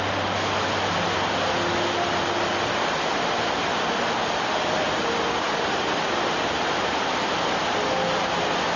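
Heavy rain falling in a steady downpour, with water pouring off the edges of corrugated metal roofs.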